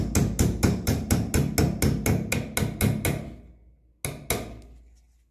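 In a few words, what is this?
hammer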